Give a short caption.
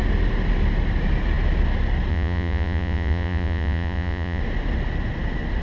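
Cabin noise of a single-engine light aircraft's piston engine and propeller through landing and roll-out.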